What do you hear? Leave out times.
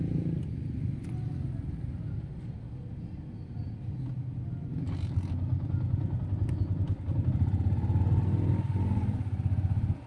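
Small motorcycle's engine running while riding along a street, with road and wind noise; the engine note changes in pitch as the throttle varies.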